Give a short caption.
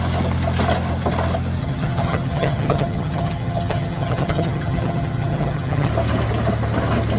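Heavy diesel engines of construction machinery running under load.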